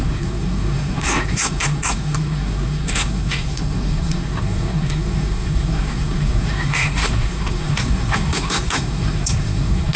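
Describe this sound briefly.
Scattered clinks and taps of dishes and cutlery, in small clusters, over a steady low hum.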